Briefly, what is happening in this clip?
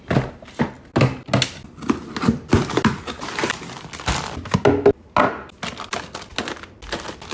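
Hands handling and opening cardboard parcels and packaging: a rapid run of taps, knocks, rustles and tearing.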